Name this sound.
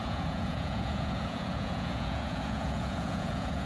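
machinery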